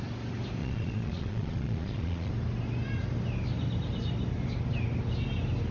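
Short high bird chirps, a few in quick succession, over a steady low hum.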